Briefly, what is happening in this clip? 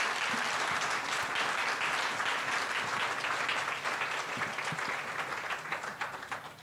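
Audience applauding.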